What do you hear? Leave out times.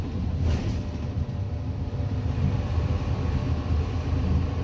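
Interior sound of a Mercedes-Benz Citaro O530 single-decker bus, whose drivetrain includes a 6-speed ZF Ecomat automatic gearbox: a steady low rumble of engine and road with a few brief rattles.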